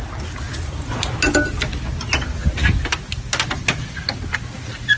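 Scattered light clicks and knocks over a low rumble: handling noise from a phone carried by someone walking through a doorway.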